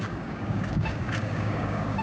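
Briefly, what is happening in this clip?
Road traffic: cars driving past on the street, a steady hum of engines and tyres, with a few faint clicks.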